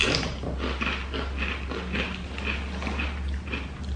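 Someone biting into and chewing crunchy wavy potato chips: one sharper crunch at the start, then a run of small crisp crunches about three times a second.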